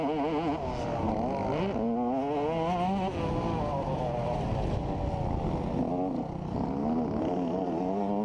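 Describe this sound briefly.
Yamaha YZ125 two-stroke motocross engine revving hard and shifting up, its pitch climbing in sweep after sweep and dropping back between gears, heard close up from the rider's helmet.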